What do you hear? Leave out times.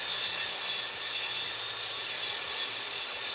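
Angle grinder grinding down a steel sway-bar link bolt.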